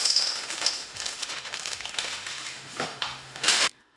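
Honey graham cereal squares pouring from a plastic bag into a large stainless steel mixing bowl: a continuous dry rattling patter of many small pieces with the bag crinkling. It cuts off suddenly near the end.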